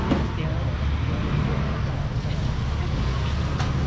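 Busy market ambience: background voices of a crowd over a steady low rumble, with a couple of light knocks about a third of a second in and near the end.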